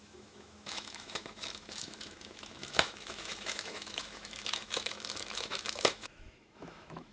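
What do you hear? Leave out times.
Paper packaging crinkling and rustling as it is handled, in two stretches of dense irregular crackling with a short gap between.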